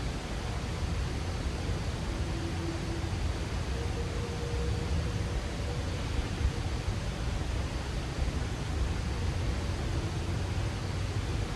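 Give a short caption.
Steady outdoor background noise, a low rumble with hiss.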